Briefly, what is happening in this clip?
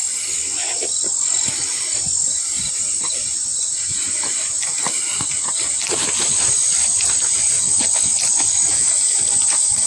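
A chorus of insects trilling steadily at a high pitch in summer brush.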